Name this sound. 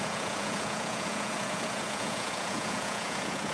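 tractor engine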